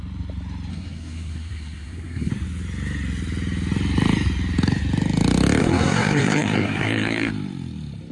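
Motorcycle engine running as the bike rides up, passes close by and pulls away; it is loudest about four and a half to six and a half seconds in, its pitch falls as it goes past, and it fades near the end.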